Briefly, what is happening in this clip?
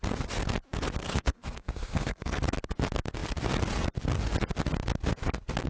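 Loud rubbing and scraping right on the microphone, broken by many sudden short gaps: handling noise from the camera being carried.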